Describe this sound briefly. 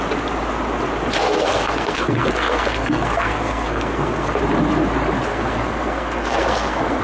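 Shallow river water trickling and flowing over stones, a steady wash of noise.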